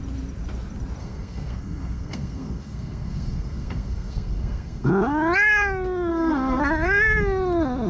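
Orange-and-white stray cat meowing: a long, drawn-out meow with a wavering pitch starting about four and a half seconds in, followed by a lower meow that slides down near the end.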